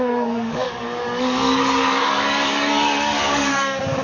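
Renault Clio R3 rally car's two-litre four-cylinder engine running at high revs, its pitch held fairly steady as the car approaches and passes at speed. The rush of engine and tyres grows loudest about three and a half seconds in, then breaks off abruptly near the end.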